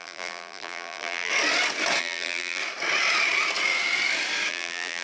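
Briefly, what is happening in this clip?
Small electric motor and gearbox of a toy RC car whining as the car races across a wooden floor close by, loudest as it passes near.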